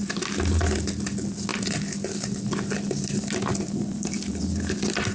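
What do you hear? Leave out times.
Balls of gym chalk being crunched and crumbled between the fingers: irregular dry crackles and snaps, with crumbs pattering onto a heap of crushed chalk. A steady low hum runs underneath.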